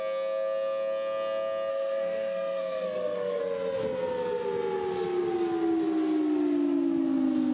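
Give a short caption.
Federal Signal Thunderbolt 1000T outdoor warning siren, loud and close, sounding the attack signal.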